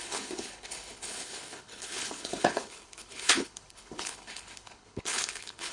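Rustling, scraping handling noise as hands move wires and parts inside a battery charger. A few sharp clicks come midway and a louder scuffle near the end, over a faint steady low hum.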